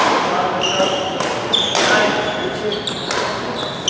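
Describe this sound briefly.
Badminton doubles play in a large hall: many sharp racket strikes on the shuttlecock at irregular intervals, with short high squeaks and voices echoing in the hall.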